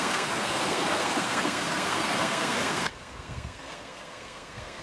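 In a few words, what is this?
fountain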